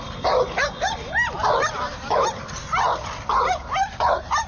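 Pit bull barking and yelping excitedly in a rapid run, two or three calls a second, some rising and falling in pitch like whining yelps.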